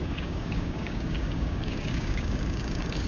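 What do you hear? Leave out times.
Wind buffeting a camera microphone mounted on a moving bicycle, with tyre rumble on pavement.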